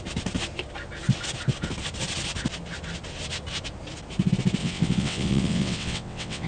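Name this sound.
painting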